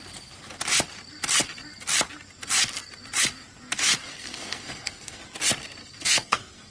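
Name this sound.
knocking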